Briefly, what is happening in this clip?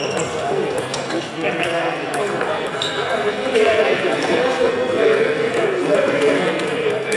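Table tennis ball clicking off bats and the table in quick, irregular hits during a rally, over a steady babble of voices in a large echoing hall.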